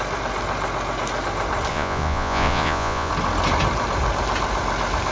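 John Deere 4640 tractor's six-cylinder turbo diesel running steadily as it pulls buried fence wire with its loader, with a few low knocks in the middle.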